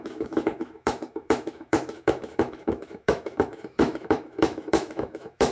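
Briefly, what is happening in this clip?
Hands picking at and opening a sealed cardboard product box.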